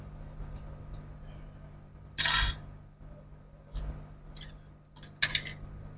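Small hand tools being handled on a laptop logic board: faint light clicks and scratches, a short hissing scrape about two seconds in, and a sharp click followed by scraping about five seconds in.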